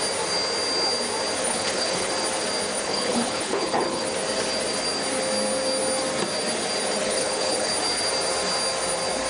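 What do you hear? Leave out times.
Vacuum cleaner running steadily, a constant motor noise with a fixed high whine.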